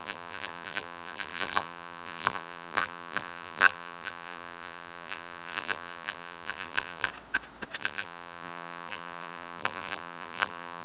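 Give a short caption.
A steel spade being driven into and levered through hard, compacted garden soil.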